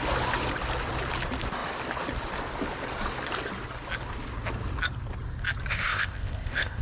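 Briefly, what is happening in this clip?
Seawater sloshing and lapping against shoreline rocks.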